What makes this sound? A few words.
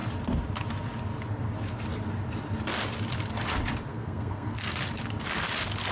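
paper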